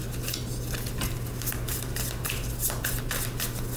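A deck of tarot cards being shuffled by hand: a quick, irregular run of soft card flicks and slaps, over a steady low hum.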